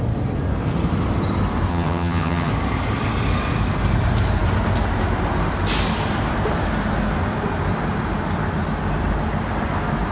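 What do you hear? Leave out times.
Steady city traffic noise heard from high above the street.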